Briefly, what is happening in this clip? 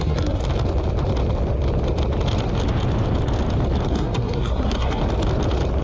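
Steady rumble and rattle of a wheeled dryland dog-sled rig rolling over a trail, with wind buffeting the microphone.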